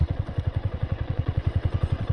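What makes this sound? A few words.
motorcycle engine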